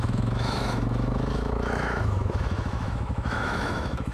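KTM 640 Adventure's single-cylinder engine running at low, steady revs, its note dipping briefly about two seconds in.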